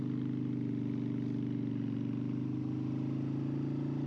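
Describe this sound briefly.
Motorcycle engine pulling away from a stop.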